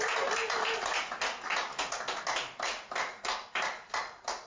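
A small audience applauding: dense clapping at first that thins out into a few spaced, slower claps and dies away near the end.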